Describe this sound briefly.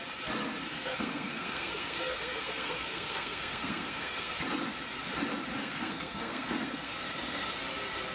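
Nickel Plate Road No. 765, a 2-8-4 Berkshire steam locomotive, moving slowly with loud steam hiss and slow, even exhaust chuffs.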